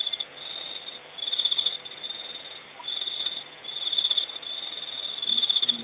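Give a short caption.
Night insects trilling.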